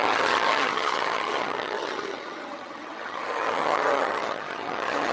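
Stock cars racing around an oval track, several engines running hard with their pitch rising and falling as cars go by. The sound dips about three seconds in and swells again as cars come past.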